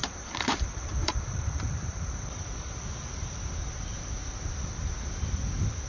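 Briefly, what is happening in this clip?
Insects, such as crickets, droning steadily on one high, thin pitch over a low rumble.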